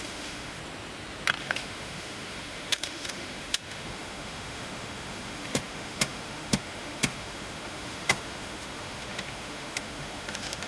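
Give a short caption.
Ice axe picks and crampon points striking the ice of a frozen waterfall.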